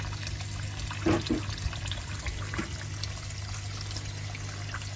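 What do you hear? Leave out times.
Water trickling and pouring into a small koi pond, over a steady low hum.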